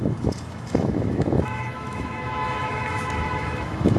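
A car horn sounding in one long steady blast of about two seconds, starting about one and a half seconds in.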